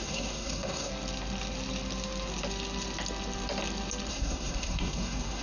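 Chicken-and-lentil shami kababs shallow-frying in hot oil in a pan: a steady sizzle with scattered pops and crackles.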